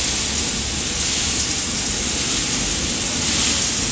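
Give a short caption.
Puffed corn snack processing machinery running: a loud, steady rushing noise over a low motor hum, from rotating seasoning drums tumbling the snacks and their electric motors and blowers.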